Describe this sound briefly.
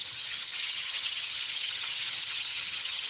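Masala-marinated fish pieces frying in shallow cooking oil in a non-stick pan over a medium flame: a steady, dense sizzle and crackle, which swells a little as more pieces are laid into the oil.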